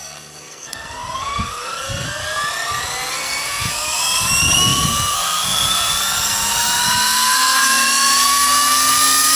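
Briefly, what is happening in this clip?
Gaui Hurricane electric RC helicopter.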